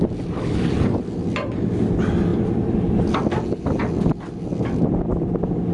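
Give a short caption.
Fishing boat's engine running low and steady under wind buffeting the microphone.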